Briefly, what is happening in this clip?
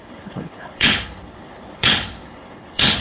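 Sledgehammer blows on a handled top tool held against red-hot steel on an anvil.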